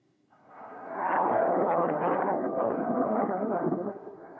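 High-power rocket motor burning: a loud, rough rushing roar that builds within about a second, holds for about three seconds, then fades away.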